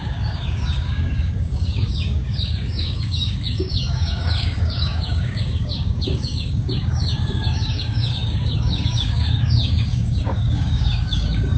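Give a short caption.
Outdoor ambience: small birds chirping repeatedly in the background over a steady low rumble and a faint high hiss, with a few brief rustles and scuffs.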